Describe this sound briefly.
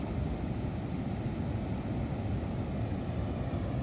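Floodwater from a full lake spilling over its surplus weir, a continuous rush of churning, falling water.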